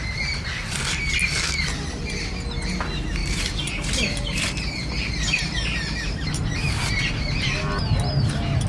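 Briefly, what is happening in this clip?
Birds chirping and calling over and over in quick short notes, with scattered sharp clicks of pumpkin flowers being sliced against the blade of a boti.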